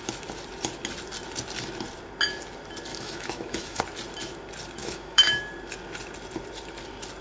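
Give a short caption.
Chopsticks tossing seasoned sliced green onions in a bowl, with many light clicks and taps of the chopsticks against the bowl and each other. A few taps ring briefly.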